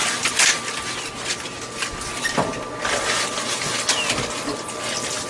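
Leafy frogwood stems rustling and crackling as they are bent and broken by hand into a cooking pot, with a sharp click about half a second in and another about four seconds in.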